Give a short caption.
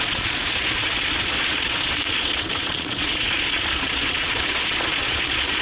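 Dog scooter's tyres rolling over a dirt trail, a steady gritty hiss that eases off briefly a few times, with low rumbling from wind on the microphone.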